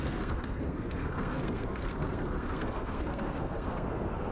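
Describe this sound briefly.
Wind rushing over the microphone and the steady rumble of mountain-bike tyres rolling fast over a dry, dusty dirt trail, with brief rattles of the bike over bumps.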